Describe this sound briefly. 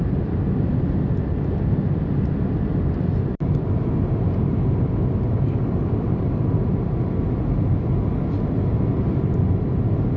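Wind blowing hard across the microphone.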